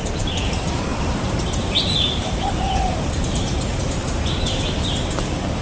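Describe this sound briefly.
Birds calling over a steady low rumble of background noise.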